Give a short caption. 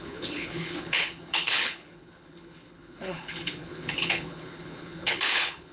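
Cookware and utensils clattering on a kitchen hob and counter.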